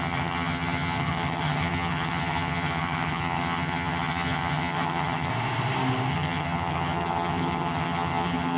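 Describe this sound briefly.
A tractor engine runs under load, driving a Taarup trailed forage harvester that chops grass and blows it into a trailer.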